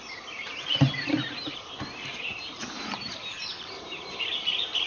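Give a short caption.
Wild birds chirping and calling.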